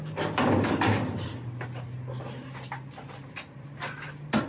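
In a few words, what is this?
garage door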